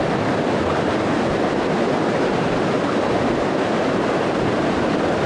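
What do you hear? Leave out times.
Fast-flowing mountain stream rushing steadily.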